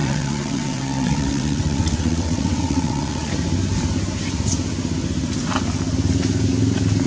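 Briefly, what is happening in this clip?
A motor vehicle engine running steadily, a continuous low hum.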